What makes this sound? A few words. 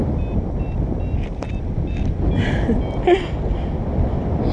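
wind noise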